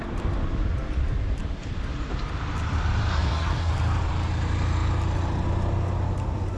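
Road traffic: a motor vehicle passes close by, its noise swelling after about a second, strongest around the middle, then easing off near the end.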